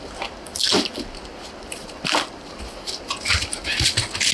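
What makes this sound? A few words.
footsteps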